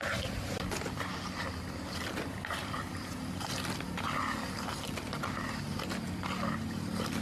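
Wooden spatula scraping and tapping against a metal wok, with scattered clicks and rustles as crisp fried banana slices are handled; one sharp tap about two seconds in.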